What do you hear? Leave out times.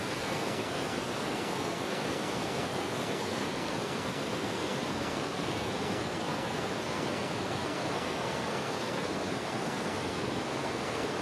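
Creek rapids and a waterfall in the canyon below, rushing steadily.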